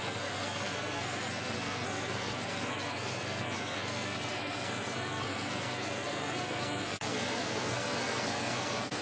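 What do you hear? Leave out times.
Lithium battery recycling machinery running: a loud, steady rushing noise of motors and processing equipment.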